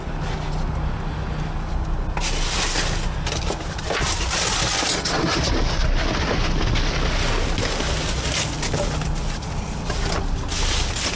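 Plastic wrap, bubble wrap and bags crinkling and rustling in repeated bursts as gloved hands rummage through a dumpster's contents, starting about two and a half seconds in, over a steady low hum.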